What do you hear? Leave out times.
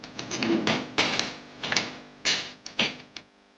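Plastic wall switch plates and their wires being handled and knocked against a wooden bench.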